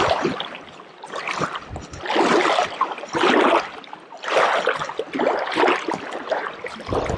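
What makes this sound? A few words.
waves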